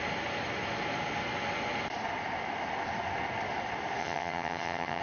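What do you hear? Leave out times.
Steady metal-machining noise from lathes turning large steel bearing rings.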